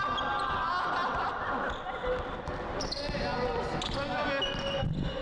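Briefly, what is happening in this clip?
Basketball being dribbled on a hardwood gym floor, with players' shouts and short high squeaks of shoes, ringing in a large hall.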